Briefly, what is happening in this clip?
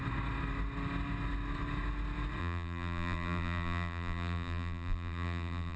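Mitsubishi Colt rally car's engine heard from inside the cabin at racing speed, its pitch climbing as it pulls through the gears, over constant road and tyre rumble.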